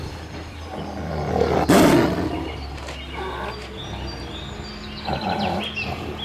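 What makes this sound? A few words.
tiger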